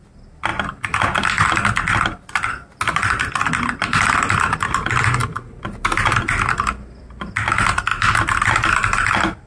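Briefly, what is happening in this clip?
Fast touch-typing on a Redragon K617 Fizz 61-key mechanical keyboard with Outemu Red linear switches, at around 85 words a minute.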